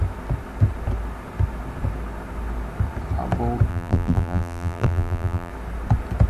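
Computer keyboard typing: irregular key clicks and soft thumps over a steady low hum.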